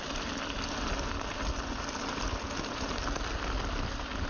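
Mountain bike rolling at speed down a gravel track: tyres crunching over loose stones, with heavy wind rumble on the camera microphone and a steady hum underneath.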